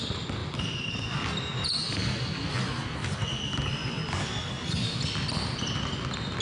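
Several basketballs being dribbled on a hardwood gym floor, the bounces irregular and overlapping, with short high sneaker squeaks on the floor scattered through.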